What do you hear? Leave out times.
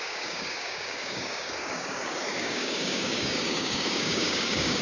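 Floodwater rushing and splashing as a pickup truck wades through it, pushing a bow wave.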